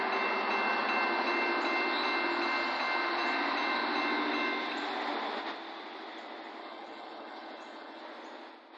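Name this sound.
crossing bell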